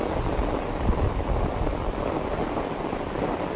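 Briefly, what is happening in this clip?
Heavy rain falling steadily on a wet concrete lane.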